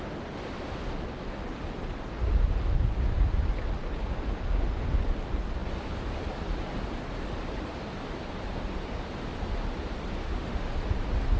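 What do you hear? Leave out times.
Wind buffeting the microphone.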